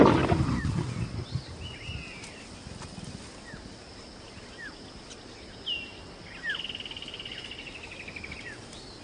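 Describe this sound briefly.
A mating pair of leopards growling and snarling.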